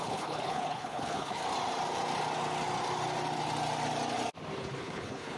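An engine or motor running steadily, a constant hum with a droning mid-pitched tone. It cuts off suddenly about four and a half seconds in, and a quieter steady hum remains.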